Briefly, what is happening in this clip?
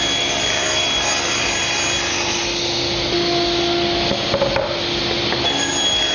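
Sliding table saw running and cutting solid wood panels to size.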